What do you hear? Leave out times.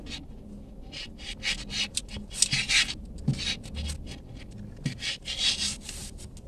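Paper yarn rustling and scratching as a crochet hook is pulled through single crochet stitches, in short irregular strokes with brief pauses between them.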